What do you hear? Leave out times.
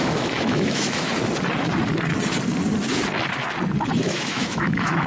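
Loud, steady wind buffeting on an action camera's microphone during a run through powder snow, with the rushing hiss of the snow under the skis.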